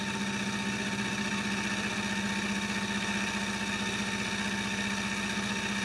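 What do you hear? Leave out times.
Milling machine spindle running steadily, an end mill cutting along the edge of a scrap block held in the vise to square it up. A steady motor hum with a thin whine above it.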